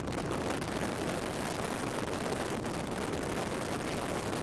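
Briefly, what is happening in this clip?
Wind rushing over the microphone with the noise of a moving vehicle.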